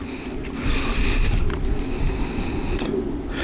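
Wind rumbling unevenly on the microphone over a steady hiss, with a single faint click about two and a half seconds in.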